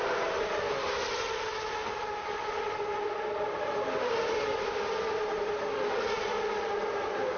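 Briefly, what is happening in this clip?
CART Champ Car turbocharged V8 engines at high revs passing one after another on the track.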